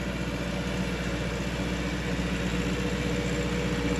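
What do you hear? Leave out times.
Massey Ferguson 385 tractor's diesel engine running steadily under load while it drives a rotavator through a flooded paddy field, puddling the mud for rice transplanting.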